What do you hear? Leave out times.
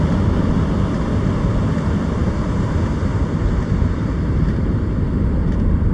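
Steady wash of surf from waves breaking on a sandy beach, mixed with wind rumbling on the microphone.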